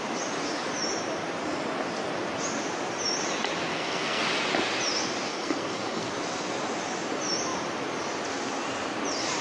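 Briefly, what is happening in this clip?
Outdoor ambience: a steady hiss.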